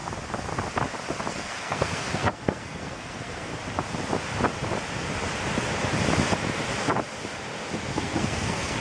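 Surf breaking and whitewater washing in, with strong onshore wind buffeting the microphone in crackling gusts. There are abrupt changes in level about two and seven seconds in.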